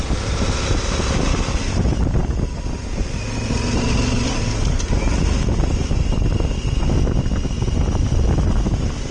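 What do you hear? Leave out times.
Yamaha Super Tenere's parallel-twin engine running while the bike is ridden over a dirt road, revs rising and falling several times. Heavy wind buffets the microphone, mixed with the rumble and knocking of tyres and suspension on the rough surface.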